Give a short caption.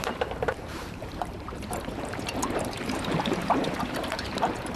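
Firewood crackling and popping in a small metal fire stand.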